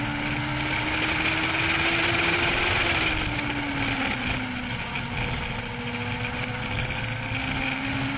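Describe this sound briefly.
Legends car's Yamaha motorcycle-derived four-cylinder engine heard from inside the car at racing speed.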